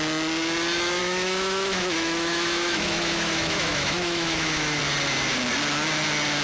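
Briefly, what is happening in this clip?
Aprilia Extrema 125's single-cylinder two-stroke engine at high revs, heard from onboard the bike. The pitch keeps climbing and falling, with several sudden drops as the rider changes gear.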